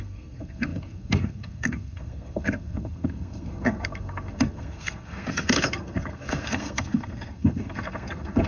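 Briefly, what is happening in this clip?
Steel double-spring body-grip trap and its chain being handled and fitted onto a guide stake.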